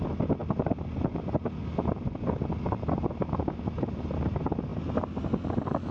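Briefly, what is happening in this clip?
Motorcycle engine running at road speed with heavy wind buffeting on the microphone.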